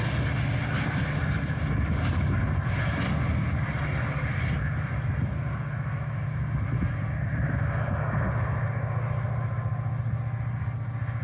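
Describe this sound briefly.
Ore train of hopper wagons rolling away: a steady low rumble that slowly fades.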